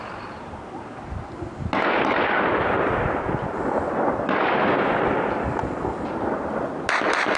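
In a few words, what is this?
explosions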